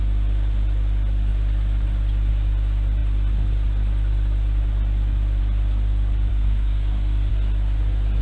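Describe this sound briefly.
A steady low hum over a bed of hiss, unchanging throughout.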